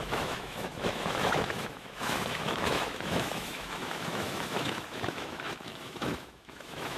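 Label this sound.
bivy sack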